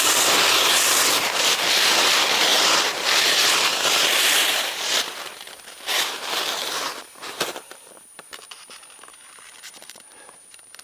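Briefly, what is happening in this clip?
Skis side-slipping down hard, crusty snow on a steep slope.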